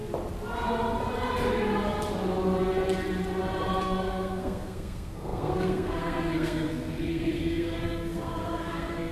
velbert neviges, mariendom. gläubigengesänge - velbert neviges, mariendom. glaeubigengesaenge
gesaenge glaeubiger in der marienkirche, mittags, frühjahr 07
project: social ambiences/ listen to the people - in & outdoor nearfield recordings